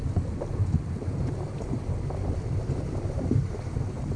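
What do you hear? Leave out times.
Wind rumbling and buffeting on the microphone of a swan-shaped pedal boat, with water sloshing around the hull.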